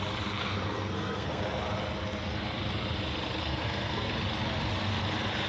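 Italian Air Force HH-139B (AW139-type) twin-turbine helicopter flying past: a steady rotor and turbine sound with a low hum, growing louder near the end.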